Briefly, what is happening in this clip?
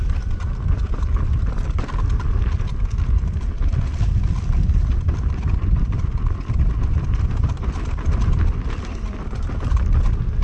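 KingSong S22 electric unicycle ridden along a rough dirt trail: a steady rumble of wind and ride noise on the rider-mounted microphone, with scattered knocks and rattles from the bumps.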